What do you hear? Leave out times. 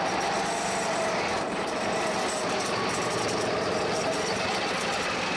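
Go-kart engine running hard, heard from on board the kart. Its note rises and falls again and again as the kart accelerates out of corners and lifts into them.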